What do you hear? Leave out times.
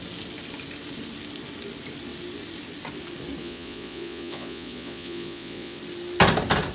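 Salmon fillets and shrimp sizzling in a frying pan, a steady hiss, with three sharp knocks.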